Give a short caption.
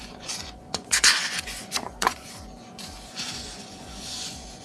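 Pages of a sticker book being turned by hand: sticker-sheet paper rustling and flapping.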